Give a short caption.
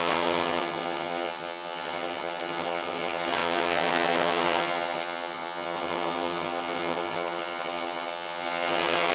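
Surf on a beach: waves breaking and washing in.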